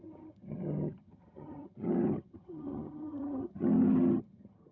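A koala bellowing: a series of deep, rasping calls about one a second. Three are loud, and a steady drawn-out droning call comes between the second and third.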